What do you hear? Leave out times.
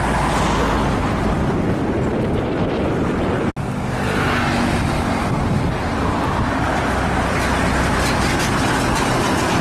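Heavy road traffic, with diesel trucks passing close by: engine and tyre noise, loud and steady.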